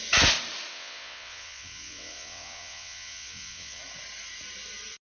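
Compressed air hissing loudly into a skid steer tyre, with a single loud bang under half a second in as the tyre bead seats on the rim. The hiss then carries on steadily and cuts off suddenly near the end.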